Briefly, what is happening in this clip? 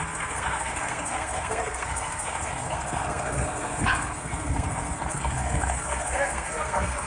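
Heavy diesel engine idling steadily.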